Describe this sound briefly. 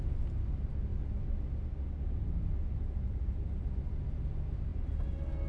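Steady low rumble of a Dodge Grand Caravan minivan driving, engine and road noise heard from inside the cabin.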